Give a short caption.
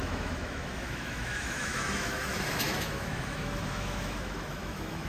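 Street traffic ambience.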